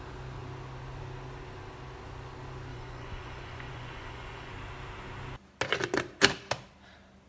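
A steady low hum, then a quick cluster of sharp plastic clicks and knocks near the end as the lid is pressed onto a food processor's plastic chopper bowl.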